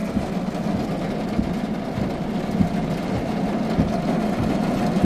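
Torrential rain from a supercell pouring down in a steady, dense patter, with a steady low hum underneath.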